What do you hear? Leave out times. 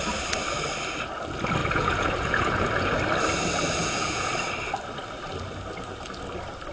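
Scuba diver breathing underwater through a regulator.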